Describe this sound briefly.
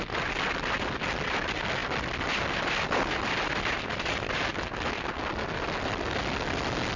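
Wind rushing and buffeting on the microphone of a phone carried on a moving motorbike: a loud, steady roar with rapid flutter.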